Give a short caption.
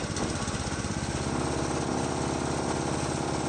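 Homemade band sawmill driven by a 6.5 hp single-cylinder gas engine, running steadily under load as its band blade cuts through a cedar log.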